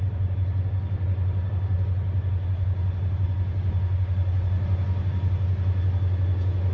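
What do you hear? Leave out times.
Diesel locomotive Boston & Maine 326 working in notch 8 (full throttle) as it approaches, a steady low drone that grows gradually louder.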